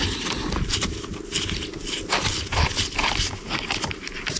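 Small scattered clicks and taps of hands working a plastic outboard fuel lift pump on cardboard as the last cover screw is turned out with the fingers.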